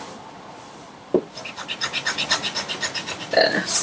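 Pencil sketching on paper, a faint run of quick scratchy strokes after a light tap a little over a second in.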